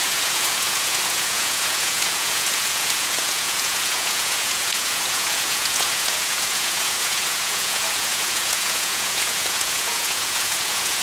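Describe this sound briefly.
Heavy rain on a tin roof: a steady, even hiss of dense drops.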